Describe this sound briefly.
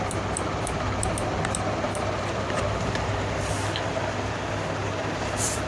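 A computer mouse button clicking repeatedly and irregularly, dozens of short sharp clicks, some in quick pairs, over a steady low hum.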